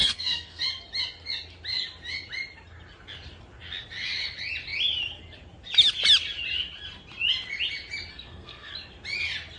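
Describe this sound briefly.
Parrots squawking and chirping in many short, rapid calls.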